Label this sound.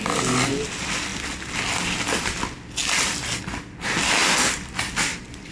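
plastic bag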